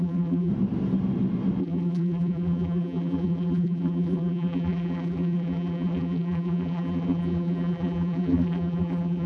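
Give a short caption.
Cabin running noise of a Tohoku Shinkansen bullet train at speed: a loud, steady rumble with a low hum.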